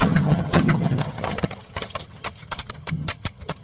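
A mortar-type firework going off at hand height. A dense burst of loud bangs and crackling lasts about a second, then scattered sharp pops die away over the next few seconds.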